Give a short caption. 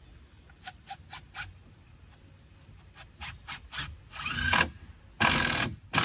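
Power drill driving screws in a series of short trigger bursts.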